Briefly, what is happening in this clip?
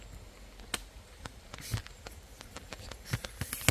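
Footsteps on a forest floor of dry twigs and leaf litter, with a run of sharp snaps and crackles.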